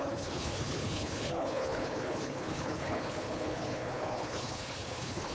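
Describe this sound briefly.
Freight train cars rolling past close by, a loud steady rumble of steel wheels on rail.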